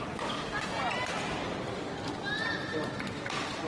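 A badminton racket strikes a shuttlecock once, sharply, about three and a half seconds in, over low arena murmur. A few lighter clicks come in the first second or so before it.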